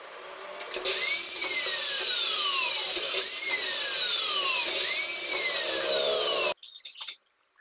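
Electric mitre saw running and cutting thin wooden strips, with a whine that drops in pitch three times, about two seconds apart. It stops abruptly near the end, leaving a few faint knocks.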